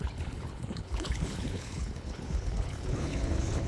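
Wind buffeting the microphone as a low rumble, with a few light knocks. A faint steady hum comes in about two and a half seconds in.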